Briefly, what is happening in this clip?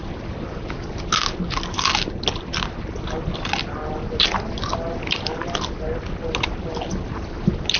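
A person chewing a freeze-dried sour gummy worm close to the microphone: irregular small crunches and clicks.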